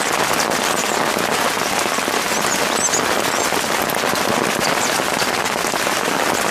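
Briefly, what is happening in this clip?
Steady rain falling, with many small sharp drop hits.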